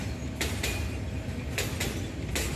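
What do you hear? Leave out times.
Diesel freight locomotive's engine running as it passes close by.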